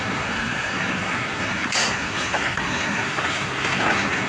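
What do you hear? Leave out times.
Steel plates of a large rubber-ring mould knocking and clanking as they are handled.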